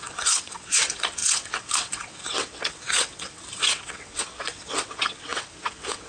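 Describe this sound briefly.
Close-up eating sounds: wet chewing and crisp crunches of biting into raw green vegetables with spicy papaya salad.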